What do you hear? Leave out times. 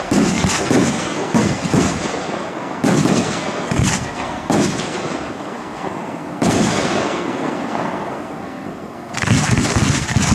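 Aerial fireworks display: shells bursting in the sky with repeated loud bangs.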